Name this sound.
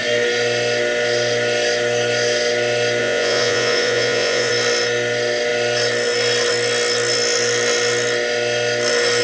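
bench grinder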